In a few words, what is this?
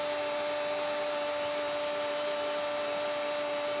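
commentator voice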